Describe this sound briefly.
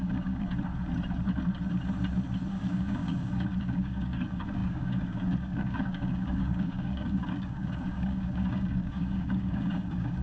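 Steady low rumble of the 15-inch-gauge steam locomotive 'Northern Rock' and its train on the move, heard from a camera mounted on the locomotive's cab side.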